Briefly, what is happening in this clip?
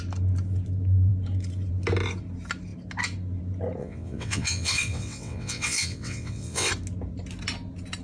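Metal carburetor parts and a screwdriver clinking and tapping against the body of an Autolite 2100 carburetor being reassembled: scattered light clicks.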